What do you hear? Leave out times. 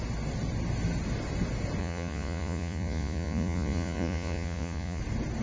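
Freight train's container wagons passing over a level crossing: a steady noise of wheels running on the rails.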